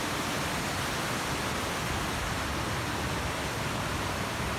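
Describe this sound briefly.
Steady, even outdoor background noise, a hiss with no distinct events in it.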